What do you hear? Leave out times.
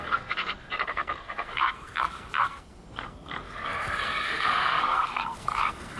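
Ravens calling again and again in short calls while they squabble with griffon vultures over a carcass.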